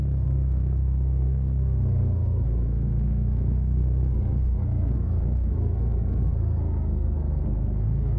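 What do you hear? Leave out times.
A CF Moto side-by-side's engine running steadily on a trail.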